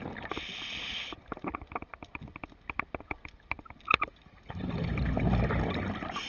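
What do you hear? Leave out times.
Scuba diver breathing through an open-circuit regulator underwater.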